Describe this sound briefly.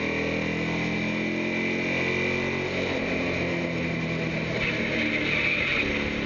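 Bandolero race car's single-cylinder Briggs & Stratton engine running hard at racing speed, heard from inside the cockpit.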